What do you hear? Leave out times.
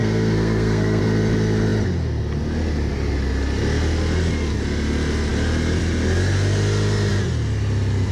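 Can-Am Outlander ATV engine running while riding, its note dropping and rising again several times as the throttle is eased and opened.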